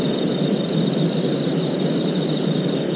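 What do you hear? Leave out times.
Night insects such as crickets chirping in a high, pulsed trill that runs in long stretches with short breaks, over a steady low hiss.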